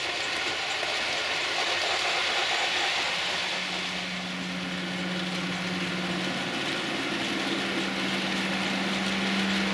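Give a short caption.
DCC sound-fitted model steam locomotive running with its train on the layout. Its sound unit gives a short whistle pip.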